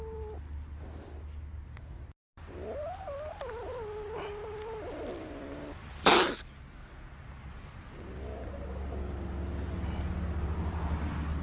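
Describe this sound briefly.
Feral domestic kitten giving three drawn-out, wavering meows.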